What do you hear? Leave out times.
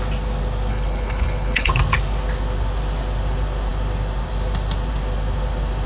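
Computer keyboard and mouse clicks.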